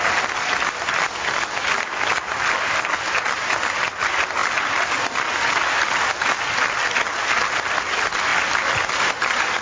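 Audience applauding, a steady dense clapping that holds at the same level throughout.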